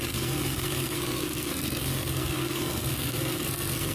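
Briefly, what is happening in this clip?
RANEW 130 zigzag sewing machine stitching free-motion embroidery, with a steady hum of the running machine and needle.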